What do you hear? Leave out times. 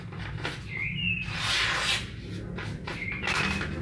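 Sharp golok machete blade slicing through a hand-held sheet of paper, a string of quick crisp cuts, one after another.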